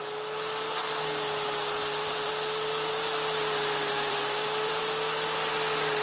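WORX WG896 corded electric edger running as its blade cuts a line along the concrete edge of a lawn: a steady, higher-pitched motor whine over the hiss of the blade, a little noisy, turning briefly louder about half a second in.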